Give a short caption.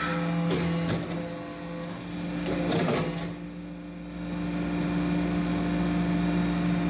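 Hydraulic metal-chip briquetting press running: a steady humming drone from its hydraulic power unit.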